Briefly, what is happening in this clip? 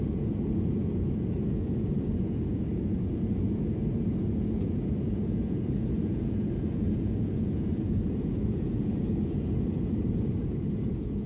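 Cabin noise of a Boeing 737 airliner on final approach, a steady low rumble of engines and airflow.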